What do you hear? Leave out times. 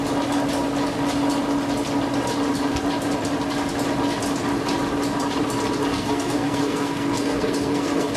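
Antique flat-belt, line-shaft-driven lathe running and taking a single-point threading pass at 10 threads per inch on a steam engine's valve rod with a high-speed steel tool. A steady machine hum with one constant tone and faint fine ticking throughout.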